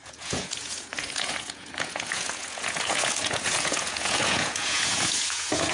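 Plastic packaging crinkling and crackling as a clear zip bag of plastic linking cubes is pulled out of a bubble-lined padded mailer, with many small sharp crackles, loudest about four and a half seconds in.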